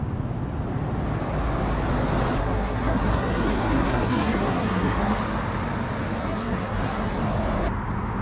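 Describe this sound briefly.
Continuous highway traffic passing close by: truck, car and motorbike engines with tyre noise, swelling and fading as each vehicle goes past.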